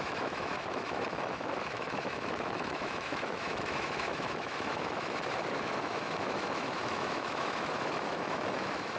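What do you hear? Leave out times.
Diesel engine of a 2009 Freightliner M2 truck idling, heard up close at the open engine bay.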